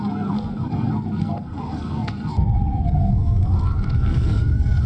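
Police car siren on the pursuing patrol car, first in a fast yelp of about four sweeps a second, then switching to a slow wail that rises and falls. A low rumble of engine and road noise grows louder from about halfway through.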